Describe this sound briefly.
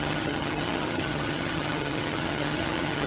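New Holland TN70 tractor's diesel engine running steadily under load while it drives a drum mower through standing hay, with a constant hum.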